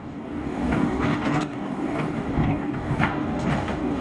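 JCB backhoe loader's diesel engine running steadily as its bucket crushes a pile of car audio speaker boxes and amplifiers, with a few sharp cracks and crunches of breaking wood and plastic.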